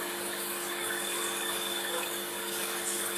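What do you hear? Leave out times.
Running aquarium: a steady hum from the tank's pump over the constant hiss and burble of water and an air stone's bubbles.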